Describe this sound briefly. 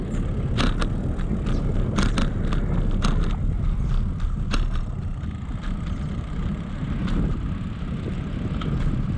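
Wind rumble on the microphone of a handlebar-mounted camera while cycling, with tyre noise and sharp clicks and rattles from the bicycle over bumps in the path.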